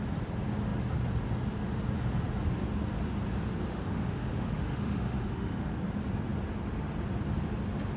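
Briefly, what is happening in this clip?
Steady low rumble of city traffic, an even wash of noise with no single event standing out.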